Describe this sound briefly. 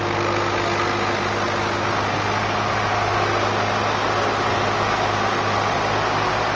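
Swaraj 855 FE tractor's three-cylinder diesel engine running steadily, a low, even hum with the loaded trolley hitched behind.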